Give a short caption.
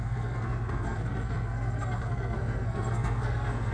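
Small Komatsu crawler bulldozer's diesel engine running steadily while it pushes soil and rock.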